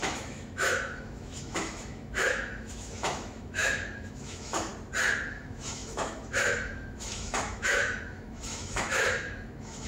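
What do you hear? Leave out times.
A woman breathing hard and rhythmically through repeated squats.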